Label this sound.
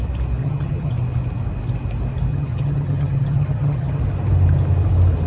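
fountain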